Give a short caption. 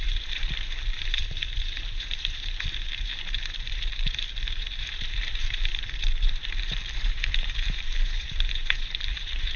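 Mountain bike tyres rolling steadily over a gravel and leaf-covered track: a continuous crackling hiss peppered with small clicks and rattles, with a low rumble underneath, picked up by a chest-mounted GoPro.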